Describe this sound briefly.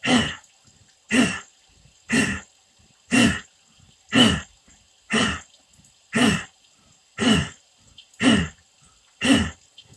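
A man's forceful exhalations in bhastrika (bellows breath).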